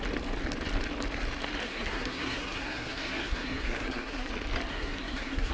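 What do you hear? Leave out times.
Mountain bike rolling over a loose, rocky dirt trail: tyres crunching on gravel, with many small clicks and rattles from stones and the bike. Wind rumbles on the camera microphone, and a steady hum runs underneath.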